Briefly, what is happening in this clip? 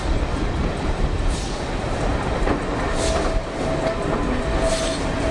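Railway carriage running along the track, heard from on board: a steady low rumble with irregular clicks and clacks of the wheels over rail joints.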